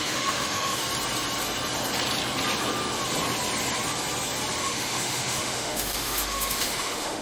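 Onboard sound of an FTX Kanyon RC crawler driving: its electric motor and gears whine steadily, the pitch wavering slightly, over a steady hiss. There are a few clicks and one sharp knock near the end.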